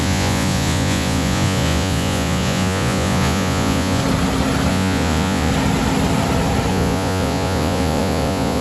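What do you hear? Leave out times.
Combine harvester cutting soybeans, its engine and threshing machinery running steadily.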